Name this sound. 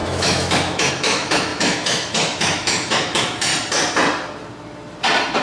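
hammer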